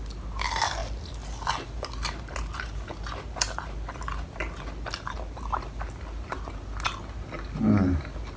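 Biting into and chewing crispy fried lumpia (Filipino spring rolls), many small sharp crunches of the fried wrapper. A brief low hum comes about eight seconds in.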